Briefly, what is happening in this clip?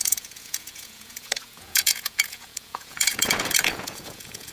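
Irregular metallic clicks, clinks and rattles of a hand tool and loose flanged nuts as the four mushroom bolts holding a VW T4 seat base to the floor are undone and the nuts set down.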